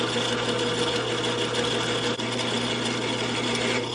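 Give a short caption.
Benchtop drill press motor running steadily while a 3/32-inch pilot bit drills through a solid stainless steel bolt release button lubricated with cutting oil.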